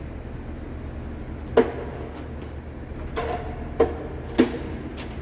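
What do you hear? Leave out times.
Sharp wooden knocks and clunks from a block of 2x10 lumber and a metal pipe lever being set and worked under a motorcycle's frame as a home-made lever jack.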